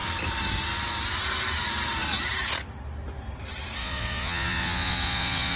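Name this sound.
power drill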